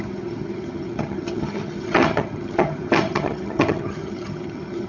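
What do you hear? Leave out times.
A spatula and a metal mixing bowl knocking and clinking against the rim of a small metal saucepan while beaten egg whites are scraped into melted chocolate for folding.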